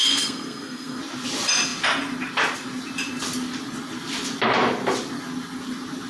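Kitchen pots and cups clattering as they are handled at a stove and counter. There are a few sharp clinks and knocks: the first rings briefly, and another loud knock comes about five seconds in.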